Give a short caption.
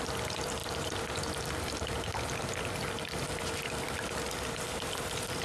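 Marinated milkfish frying in very hot oil in a pan: a steady sizzle dotted with many small sharp pops and spits of the oil.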